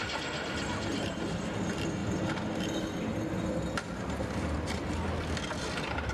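Busy outdoor city ambience: a steady low rumble of traffic with people's voices murmuring, the rumble growing heavier over the second half.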